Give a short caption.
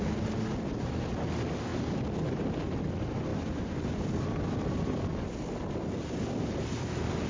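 Motorboat engine running steadily, its hum shifting up and down in pitch a few times, with wind buffeting the microphone and water rushing past the hull.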